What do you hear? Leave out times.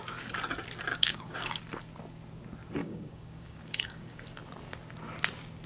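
A person chewing a mouthful of pizza close to the microphone: irregular wet mouth clicks and smacks, with a few louder ones scattered through.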